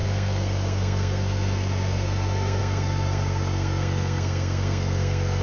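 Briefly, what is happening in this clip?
New Holland tractor's diesel engine running steadily under load while pulling a tillage implement through a field, heard from the operator's seat; the engine note holds an even, unchanging pitch throughout.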